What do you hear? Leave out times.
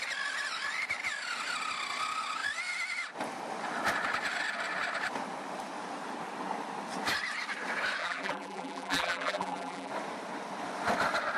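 Electric motor and gearbox of a converted Radio Shack Off Roader RC crawler whining, the pitch rising and falling with the throttle and cutting out and resuming several times. Sharp clicks and knocks come through as the truck climbs over rocks.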